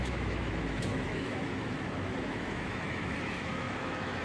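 Steady road traffic noise of engines and tyres, with a stronger low rumble in the first second.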